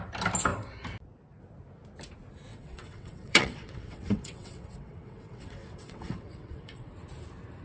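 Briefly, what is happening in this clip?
Louvred window shutters being handled and opened.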